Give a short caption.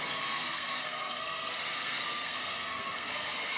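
Steady whirring hiss of running workshop machinery.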